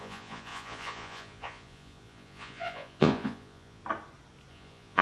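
Kitchen handling sounds: a light rustle of dry coating powder poured from a plastic jar, then a handful of sharp knocks and clacks, the loudest a little past two and a half seconds in and another near the end, as the jar and utensils are set down on a granite countertop.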